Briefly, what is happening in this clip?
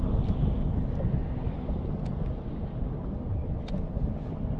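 Steady low rumble with a motor hum, typical of a bow-mounted electric trolling motor running under wind on the microphone, with a few faint sharp ticks.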